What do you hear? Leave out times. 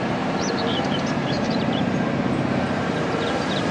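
Large mining haul truck's diesel engine running steadily as it raises its dump body and tips out its load of rock.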